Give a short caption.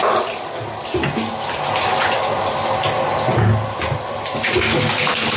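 Handheld shower head spraying water over a small dog and onto a tiled floor.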